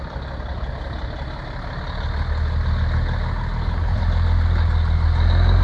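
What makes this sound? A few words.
truck engine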